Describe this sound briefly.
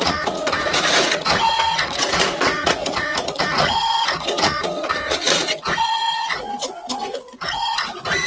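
ALPS MD-5500 thermal-transfer printer at work.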